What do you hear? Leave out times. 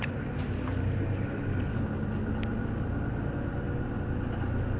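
Mercedes-Benz Citaro city bus engine idling at a standstill.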